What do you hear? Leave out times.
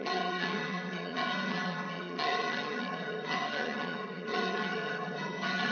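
Full peal of church bells: all the swinging bells in the tower ringing together, their strokes overlapping without pause over a deep hum that swells and fades as the bells swing.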